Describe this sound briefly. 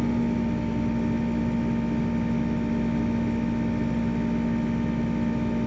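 Backhoe engine running at a steady speed.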